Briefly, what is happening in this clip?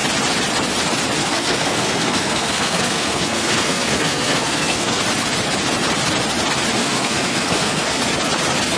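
Waterfall: a steady, unchanging rush of falling water.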